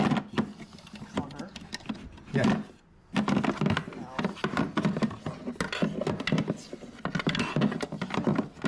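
Hard plastic parts clicking, knocking and rubbing at irregular intervals as hands work a plastic amplifier cover into place.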